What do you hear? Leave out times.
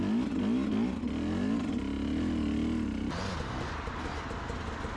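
Enduro dirt bike engine heard up close from the rider's own bike, revving up and down repeatedly as it works along a rough hillside trail.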